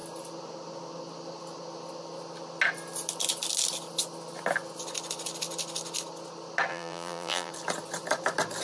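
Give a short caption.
A metal spoon clinking and scraping against stainless steel mixing bowls as a salad is stirred: scattered sharp clicks and short clattering runs over a low steady hum.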